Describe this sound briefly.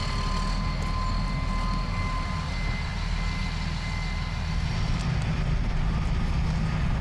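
Liebherr crawler bulldozer's diesel engine running steadily under load, its note shifting a couple of times.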